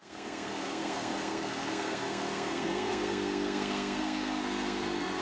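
Can-Am Maverick X3's three-cylinder Rotax engine firing up cold and settling into a steady idle, which rises slightly about three seconds in and eases back near the end.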